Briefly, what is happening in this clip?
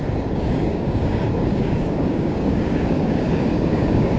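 Waves washing through shallow surf, with wind on the microphone.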